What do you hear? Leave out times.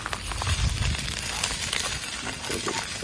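Sausages sizzling in a frying pan on a portable gas stove, with light clicks as chopsticks turn them against the pan.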